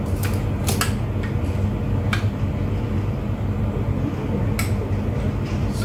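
A steel spoon stirring a liquid mixture in a bowl, with about seven light, irregular clinks against the bowl, over a steady low hum.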